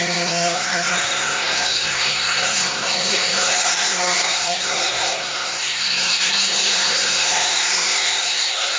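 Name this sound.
model aircraft engine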